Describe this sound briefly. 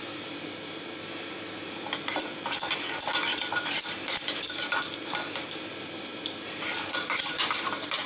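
A spoon clinking and scraping against a bowl as spices and water are stirred into a smooth cumin paste. It comes in spells of quick clicks.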